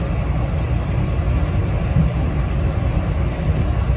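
A steady low rumble of room background noise, with no other events.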